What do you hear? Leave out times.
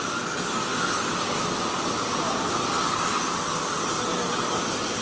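Steady, even roar of a glassblowing hot shop: furnaces and glory-hole burners running together with ventilation fans.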